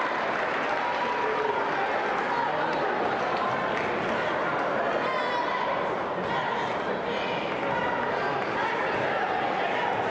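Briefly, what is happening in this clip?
Basketball game on a hardwood gym court: the ball bouncing on the floor under steady crowd noise and voices echoing through the hall.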